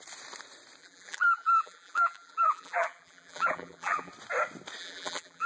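A 3-month-old deer-tracking puppy barking in a run of short, high-pitched yips, about two a second, beginning about one and a half seconds in. Before that there is a low rustle of movement through leaf litter.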